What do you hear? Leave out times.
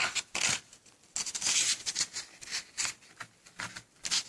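Hands handling paper leaflets and a plastic DVD case: irregular bursts of rustling and sliding, with short pauses between.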